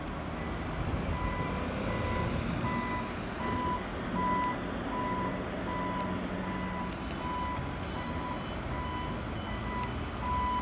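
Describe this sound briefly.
Back-up alarm of a heavy construction vehicle beeping evenly and steadily while reversing, over the continuous rumble of diesel earthmoving machines working on the site.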